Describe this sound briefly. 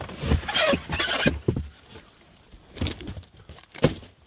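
Cardboard box and foam packing being turned over and handled.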